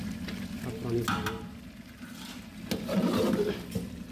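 A long metal spatula stirs and scrapes mutton curry in a large aluminium handi while the meat sizzles in hot oil and masala. A couple of sharp metal clinks against the pot.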